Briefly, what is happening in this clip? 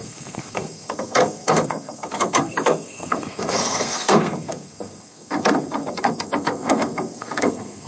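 Metal folding legs of a slide-out camper kitchen being folded up by hand: an irregular string of metallic clicks, knocks and rattles.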